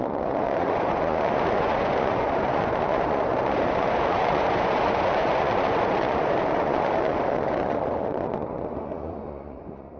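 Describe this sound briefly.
Heavy wind noise on the microphone of a moving motorcycle, with its engine revving in rising steps underneath as it accelerates through the gears.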